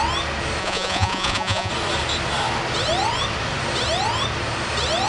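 Fire alarm sounder giving a repeated rising sweep tone, about one sweep a second. It is the alarm of a fire suppression system that has gone into alarm and is putting out the fire.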